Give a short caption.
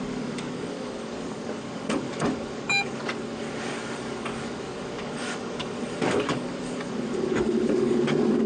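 Suzuki Every kei van with Auto Gear Shift, its three-cylinder 660 cc engine heard from inside the cargo area.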